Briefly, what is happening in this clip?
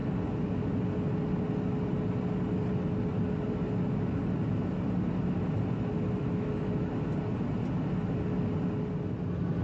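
Steady cabin noise of a jet airliner in cruise: a constant drone of engines and rushing air, heard from a window seat by the wing.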